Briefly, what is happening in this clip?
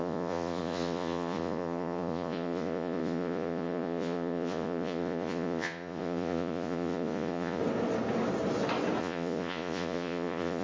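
Gas forge burner running with a loud, steady roar while the blade is heated for re-heat-treating.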